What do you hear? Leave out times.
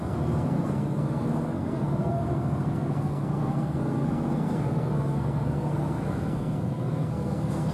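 Inside the upper deck of a MAN ND323F A95 double-decker bus under way.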